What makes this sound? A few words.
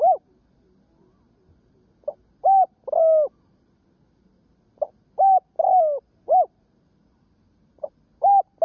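dove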